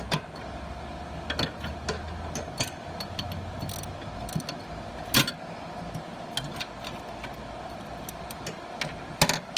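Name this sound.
mower belt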